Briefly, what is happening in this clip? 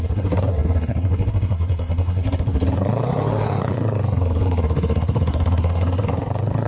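Kawasaki Ninja 500R's parallel-twin engine running as the bike is ridden.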